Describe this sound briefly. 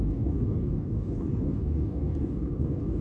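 Jet airliner heard from inside the cabin during the landing roll, with its wing spoilers raised.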